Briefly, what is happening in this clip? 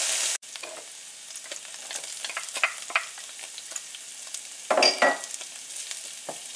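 Vegetables frying in oil in a stainless steel skillet with a steady sizzle, while a wooden spoon stirs them, scraping and clicking against the pan many times and knocking loudly a few times.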